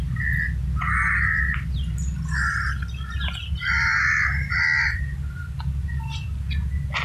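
Crows cawing repeatedly in short calls, over a steady low rumble.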